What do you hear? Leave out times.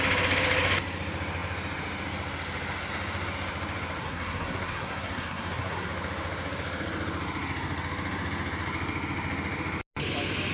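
Engine of a small fire tender running steadily to pump water, with the hiss of a hose jet spraying onto smouldering wood and ash. Voices are heard now and then over it.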